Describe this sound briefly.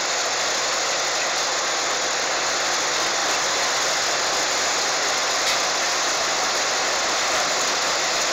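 Sugarcane harvester running steadily, a loud even machine noise with no change in pitch or level.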